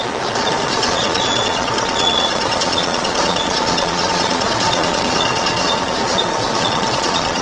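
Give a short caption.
Wet-mop making machine running steadily, its industrial sewing heads stitching tape across rows of mop yarn: a fast, even clatter over a constant whine.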